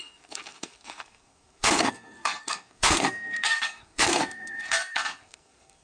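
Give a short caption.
A shot-timer beep.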